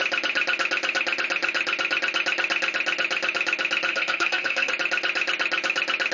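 PM Research Solar Engine No. 3 flame-licker (vacuum) engine running steadily once warmed up, giving a fast, even beat.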